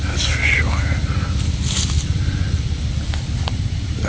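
Helicopter flying over, its rotor a steady low throb, with a few brief rustles on top.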